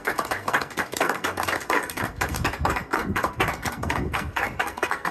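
A group of people clapping their hands: many quick, uneven claps overlapping.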